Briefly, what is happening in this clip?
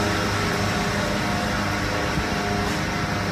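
A steady mechanical hum made of several pitched tones over a light hiss, with a few faint ticks.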